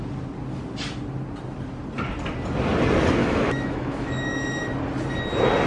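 Siemens Inspiro metro train heard from inside the carriage: a steady low hum with two swells of rushing noise, about two and a half seconds in and again near the end. Faint steady high tones sound between the swells.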